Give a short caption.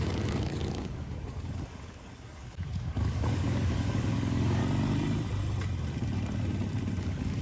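Motorcycle engines running as a group of bobber motorcycles rides along, heard from one of the moving bikes.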